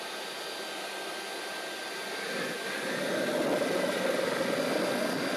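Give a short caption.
Home-built turbocharger-based gas turbine engine running, with a steady high whine over a rushing exhaust noise.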